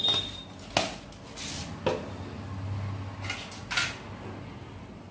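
Steel dishes and kitchen utensils clinking and knocking on a kitchen counter as they are handled and set down, a few separate sharp knocks spread over several seconds.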